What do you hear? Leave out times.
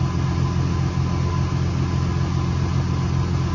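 A fishing boat's engine running steadily, a constant low hum.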